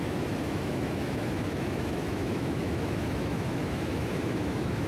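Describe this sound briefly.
Steady rush of whitewater rapids in a fast mountain river, an even, unbroken sound of churning water.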